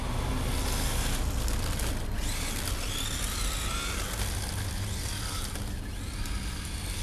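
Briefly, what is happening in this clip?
The electric motor of a Tamiya TT-01D radio-controlled drift car whines, rising and falling in pitch as the throttle is worked, with short breaks.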